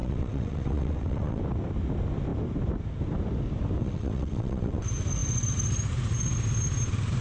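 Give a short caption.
Motorcycle ride heard from the rider's own bike: the KTM Duke 390's single-cylinder engine running under way under heavy wind rumble on the camera microphone.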